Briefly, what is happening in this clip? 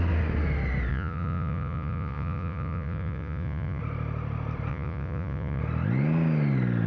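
Motorcycle engine under the rider, at steady revs.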